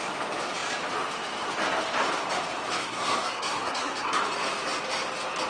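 Loaded CSX rock-train open-top hopper cars rolling slowly past, their steel wheels giving a steady clatter over the rails with frequent irregular clicks.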